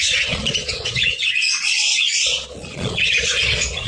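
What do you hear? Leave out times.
A flock of budgerigars chattering and chirping, many birds at once, without a break. Irregular low bumps are mixed in.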